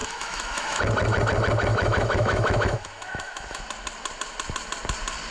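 Airsoft electric gun firing on full auto in rapid bursts: a short burst, a longer one of about two seconds, and another short burst near the end, with fainter rapid fire between them.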